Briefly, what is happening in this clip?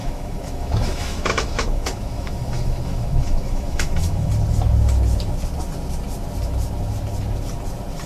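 A stack of baseball trading cards being thumbed through by hand: scattered soft clicks and rustles as the cards slide past one another, over a low steady hum.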